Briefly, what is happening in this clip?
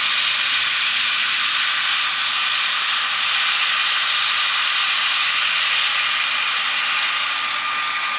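Turbine-powered 50 kg scale model EC135 helicopter in flight: the turbine gives a steady high whine over the rush of its 3.5 m main rotor.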